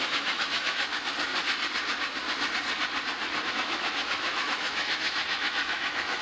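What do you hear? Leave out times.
Long passenger train's cars rolling past with steady wheel and rail clatter, while Norfolk & Western Class A 2-6-6-4 steam locomotive No. 1218 works upgrade ahead of them, its exhaust heard behind the car noise.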